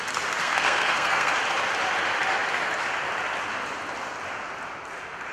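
Congregation applauding: the clapping starts at once, is fullest about a second in, then slowly dies away.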